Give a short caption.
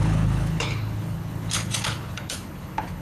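A motor vehicle passes by.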